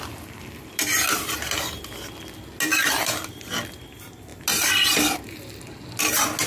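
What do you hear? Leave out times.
A spatula stirring and scraping ridge gourd and potato in poppy-seed paste around a metal kadai.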